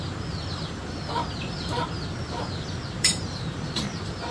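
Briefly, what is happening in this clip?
Chickens.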